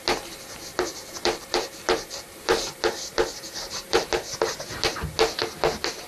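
Chalk writing on a chalkboard: an irregular run of short, sharp taps and scratches as letters are written.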